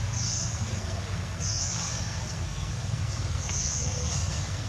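Outdoor ambience: a short, high-pitched call repeats four times, one to two seconds apart, over a steady low rumble.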